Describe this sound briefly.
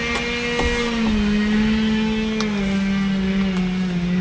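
A steady machine hum whose pitch wanders slowly up and down, with a few faint clicks over it.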